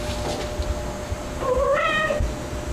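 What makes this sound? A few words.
kitten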